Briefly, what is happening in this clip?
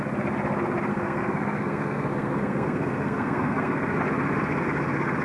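Old red Sydney suburban electric train approaching and passing: a steady running noise with several held low hums that slowly grows louder.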